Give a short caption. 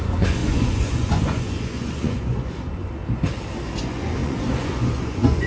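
Engine and road noise inside a moving London double-decker bus.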